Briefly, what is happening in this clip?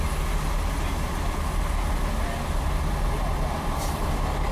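Steady road and traffic noise from a car driving in traffic.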